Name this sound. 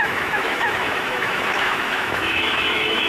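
water bird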